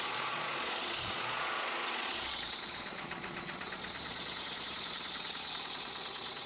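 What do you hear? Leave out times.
Nissan 300ZX (Z32) 3.0-litre V6 running with a fast, steady knock.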